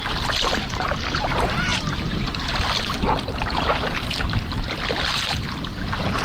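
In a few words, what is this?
kayak paddle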